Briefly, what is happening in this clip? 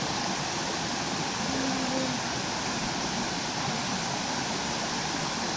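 Mountain stream rushing over boulders into a pool: a steady, even hiss of running water.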